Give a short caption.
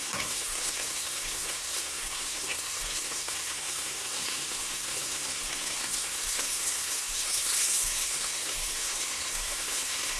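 Tempura-battered eggplant deep-frying in hot oil: a steady crackling sizzle, with a couple of sharp clicks.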